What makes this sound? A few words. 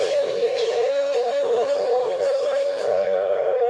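steam whistle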